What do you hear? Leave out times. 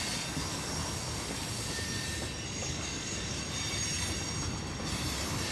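Freight train tank cars rolling past over a grade crossing, steel wheels clacking over the rail joints and crossing with high-pitched wheel squeal.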